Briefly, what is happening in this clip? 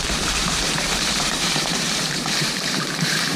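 Water jets spraying and splashing onto the surface of a natural-water swimming pool: a steady fizzing hiss with small crackles.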